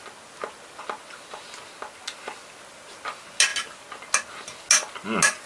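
A metal spoon scooping and clinking in an enamel pot of sliced cucumber salad, with the crunch of eating. Scattered soft clicks at first, then several sharp, louder clinks in the second half.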